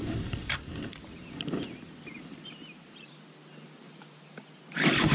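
Light handling sounds and a few soft clicks while a spinning rod and reel are worked. About four and a half seconds in, a sudden loud rush of rustling and buffeting noise starts on the microphone as the camera swings round.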